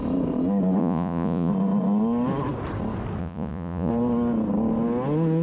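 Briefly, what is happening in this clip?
Yamaha YZ125 two-stroke motocross engine under way.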